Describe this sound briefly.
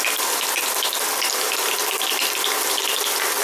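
Breaded chicken nuggets shallow-frying in vegetable oil in a ceramic pan: a continuous sizzle full of tiny crackles and pops.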